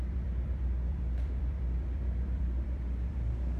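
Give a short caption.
Steady low rumble of road traffic from a busy intersection.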